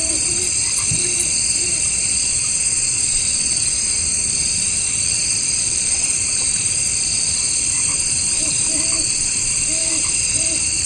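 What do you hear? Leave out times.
A steady, high-pitched chorus of crickets and other insects. A frog croaks in three short bouts of several calls each.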